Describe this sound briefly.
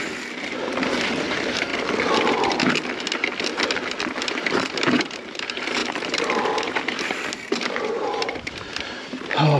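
Mountain bike rolling over dirt singletrack, its tyres and frame rattling.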